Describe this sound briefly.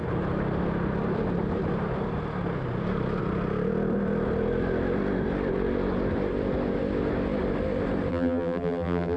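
KTM RC 200's single-cylinder four-stroke engine running under way, its pitch rising and falling with the throttle.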